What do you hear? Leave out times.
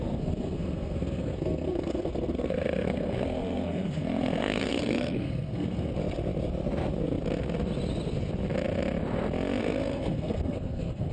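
Dirt bike engine heard from the rider's onboard camera, revving up and down without a break as the bike is ridden around a motocross track.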